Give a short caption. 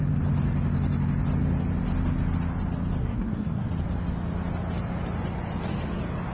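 Road traffic.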